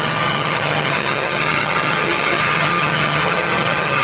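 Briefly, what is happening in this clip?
iRobot Roomba s9+ robot vacuum running on a carpet: a steady whir from its suction fan with a thin, constant whine, its two counter-rotating brush rolls sweeping the rug.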